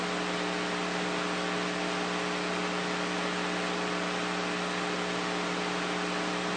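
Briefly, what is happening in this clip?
Steady electrical mains hum in the recording's sound system, a low hum of several steady tones over faint hiss, unchanging throughout.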